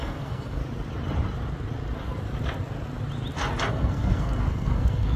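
Motorcycles running as they cross a sandy riverbed, heard as a steady low rumble with no clear engine note, and a couple of short sharper sounds about two and a half to three and a half seconds in.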